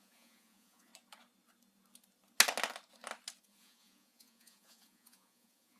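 Plastic toy pieces being handled. A few small clicks, then a short loud clatter about two and a half seconds in that lasts under a second, over a faint steady hum.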